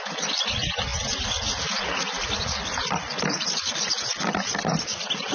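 A large mass of European goldfinches chirping all at once, making a dense, high twittering, with a few sharper knocks about three and five seconds in.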